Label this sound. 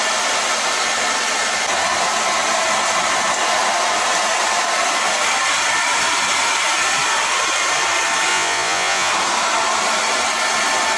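hair dryer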